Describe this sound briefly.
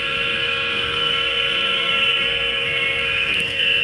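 HO scale model locomotive's horn sounding two long, steady blasts.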